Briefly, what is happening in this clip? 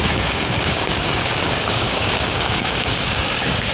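Goat tripe curry simmering and sizzling in a steel pan over an open wood fire: a steady hiss, with a few sharp crackles from the burning wood.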